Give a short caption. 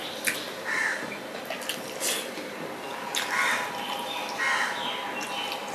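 Close-miked eating: wet chewing and mouth clicks as rice and fish curry are mixed by hand on a steel plate and eaten.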